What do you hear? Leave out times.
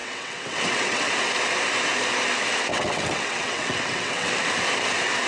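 A steady rushing noise that rises and falls in level.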